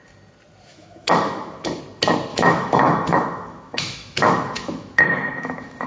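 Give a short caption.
Stone pestle striking lemongrass stalks against a stone mortar to bruise them.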